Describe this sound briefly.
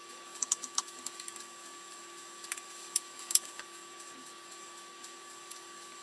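Scattered light clicks and taps, irregular and brief, of hands handling cardstock and small cut white pieces on a craft mat.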